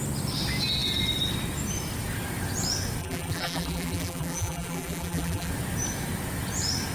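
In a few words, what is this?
birds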